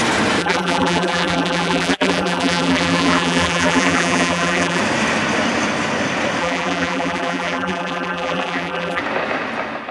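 Double-stack intermodal freight cars rolling past on the rails: a steady, loud noise of wheels on track, easing off slightly near the end. It breaks off for an instant about two seconds in.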